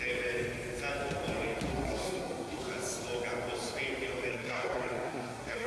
St. Sebastian, Ackerstraße, Berlin, Deutschland - St. Sebastian church, Ackerstraße, Berlin - Croatian mass.
St. Sebastian church, Ackerstraße, Berlin - Croatian mass. Priest and believers.
[I used an MD recorder with binaural microphones Soundman OKM II AVPOP A3]
Berlin, Deutschland, European Union, 10 January, 17:20